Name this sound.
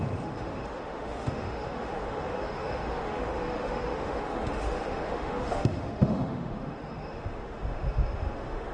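machine hum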